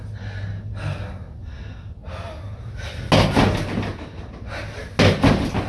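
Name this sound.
punching dummy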